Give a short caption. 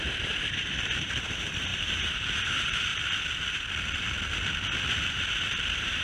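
Steady wind rush and road noise at highway speed, picked up by a camera mounted on the outside of a moving car.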